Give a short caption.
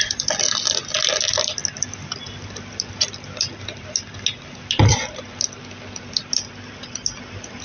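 Metal spoon scraping and pressing wet blended fruit pulp against a stainless-steel mesh strainer: runs of quick small scrapes and clicks, with two sharper knocks of the spoon on the strainer.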